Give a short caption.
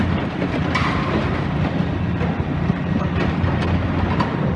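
Heavy demolition excavator's diesel engine running steadily, with scattered knocks and clanks of metal and rubble being worked.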